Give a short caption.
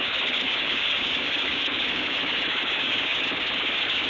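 Loud, steady rushing and hissing inside a steam locomotive's cab, from the locomotive's steam and fire, with no beat or pause.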